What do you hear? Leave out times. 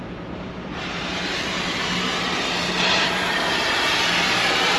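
Oxy-fuel cutting torch running with a steady loud hiss as it cuts the old brake spider off a semi-trailer axle.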